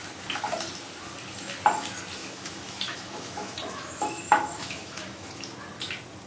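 Boiled potato pieces sizzling in hot oil in a kadai, a steady hiss, with a few sharp clinks of the spatula, loudest about one and a half seconds in and again halfway through, as the browned pieces are lifted out into a glass bowl.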